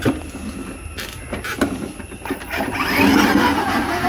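A few knocks as a child's battery-powered ride-on toy motorcycle is mounted. Then, about two and a half seconds in, its electric motor starts whirring and its wheels roll across a tiled floor, louder than anything before.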